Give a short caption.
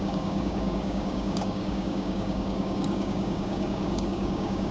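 Steady low electrical hum of room and equipment noise, with a few faint clicks now and then, like mouse or keyboard clicks while settings are being adjusted.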